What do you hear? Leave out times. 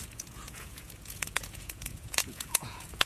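Open charcoal fire crackling and popping, with embers being stirred with a stick.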